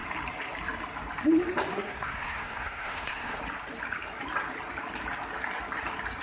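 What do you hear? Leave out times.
Black pepper beef sauce simmering in a frying pan on a gas stove, a steady bubbling and sizzling as it is left to reduce and thicken.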